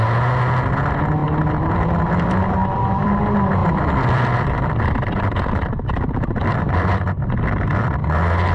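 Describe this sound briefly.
Junk race car's engine accelerating and easing off again and again under racing.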